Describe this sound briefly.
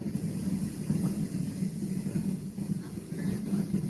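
Steady low rumble inside an airliner cabin as the jet taxis.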